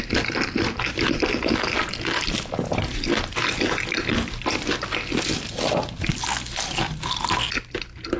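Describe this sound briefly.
Close-up crunching and chewing of sauce-glazed Korean fried chicken drumsticks dipped in cheese sauce: crisp bites and wet, sticky chewing run on without a break.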